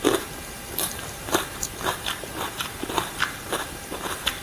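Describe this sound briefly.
Close-miked biting and chewing of crisp green papaya salad and raw vegetables.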